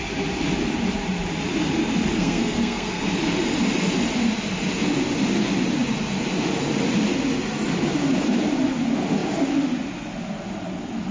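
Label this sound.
subway train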